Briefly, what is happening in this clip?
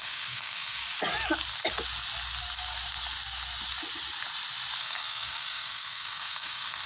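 Papaya flowers stir-frying in a wok: a steady sizzle of hot oil.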